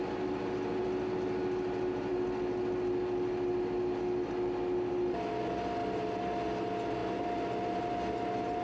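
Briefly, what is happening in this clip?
Tractor running while being driven, heard from inside its cab.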